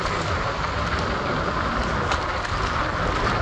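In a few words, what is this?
wind noise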